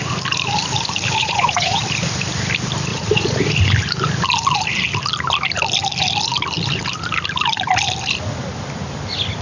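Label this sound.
water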